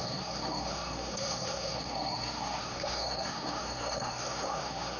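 Steady hum and faint water trickle of aquarium filters and pumps running. There is one sharp click about one and a half seconds in.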